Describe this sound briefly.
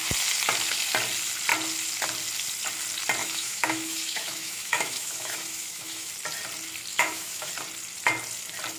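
Quartered eggplants sizzling in hot sesame oil in a stainless steel pan. A metal spatula repeatedly scrapes and knocks against the pan as they are stirred.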